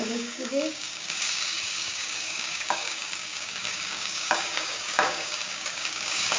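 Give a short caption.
Eggplant sticks and onions frying in oil in a steel wok.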